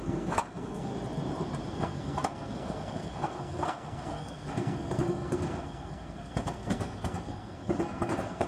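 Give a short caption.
A Leoliner low-floor tram running close past.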